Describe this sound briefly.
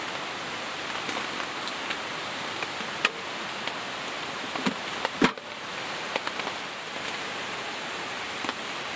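Steady rushing of a mountain valley stream.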